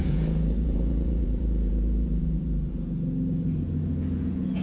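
BMW E39 528i's M52 straight-six running through a TechPro valvetronic exhaust with the valve open: a loud, deep, steady exhaust rumble that eases off slightly about two and a half seconds in.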